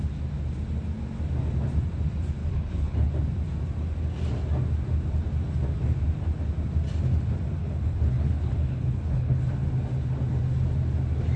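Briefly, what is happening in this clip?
A 71-631-02.02 tram running between stops, heard from inside the passenger cabin: a steady low rumble from the motors and wheels on the rails, with a few faint clicks.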